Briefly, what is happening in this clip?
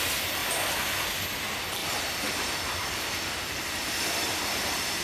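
Loaded coal hopper cars of a freight train rolling past: a loud, steady rumble of steel wheels on rail, with a thin high wheel squeal running over it.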